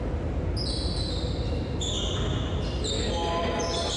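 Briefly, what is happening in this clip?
Basketball being played on an indoor court.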